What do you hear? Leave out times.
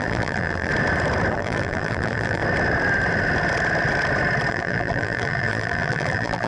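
1979 Honda CX500 motorcycle's liquid-cooled V-twin running steadily on the move, mixed with steady wind rush on the bike-mounted microphone.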